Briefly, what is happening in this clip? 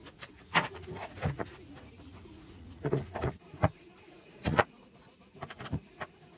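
Irregular clicks and knocks of hard plastic and metal parts of an electric fruit juicer being pried, lifted off and handled during disassembly.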